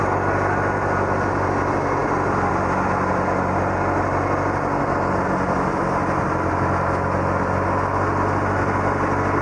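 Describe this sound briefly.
Tractor-powered wheat thresher running steadily: the tractor engine's even drone and the threshing machine turning at constant speed.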